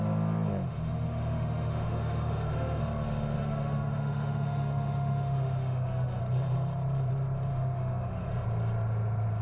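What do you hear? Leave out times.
Motorcycle engine under way.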